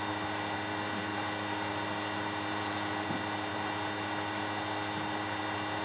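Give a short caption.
Steady electrical mains hum with a faint buzz of higher overtones.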